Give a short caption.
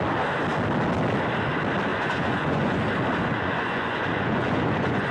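Passenger train coaches running at speed, heard from an open window: a steady, loud rush of wheels on rails, with some clickety-clack.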